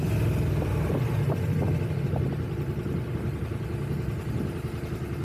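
Ducati motorcycle engine running at low road speed, easing off and getting quieter about halfway through as the bike slows.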